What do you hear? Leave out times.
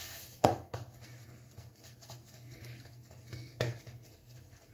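Hands patting and pressing rounds of batbout dough flat on a floured stone counter: soft rustling pats with a few sharp taps, over a steady low hum.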